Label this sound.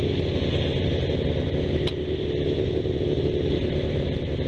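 motorcycle engine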